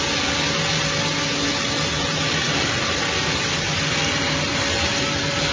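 Metal-cutting machine running steadily: an even noise with faint steady tones underneath.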